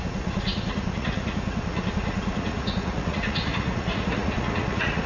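A steady low hum that pulses rapidly, with a few faint clicks as a wrench loosens a table saw's left-hand-threaded arbor nut.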